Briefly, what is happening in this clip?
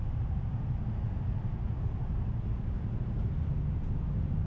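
Busy road traffic: a steady rumble of passing cars and buses.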